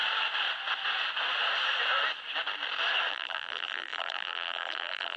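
Portable FM radio receiver picking up a weak, distant broadcast: a steady loud hiss of static with faint broadcast audio wavering underneath, briefly dropping out twice. It is the sound of a marginal FM signal arriving by sporadic-E propagation.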